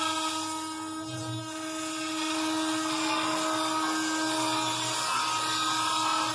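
CNC router spindle running with a steady high whine while its end mill cuts a narrow slot in a wooden table blank, the cutting noise rising and falling slightly about a second in and again near the end.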